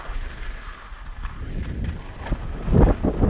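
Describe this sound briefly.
Skis hissing and scraping over packed groomed snow while skiing downhill, with wind rushing over the microphone.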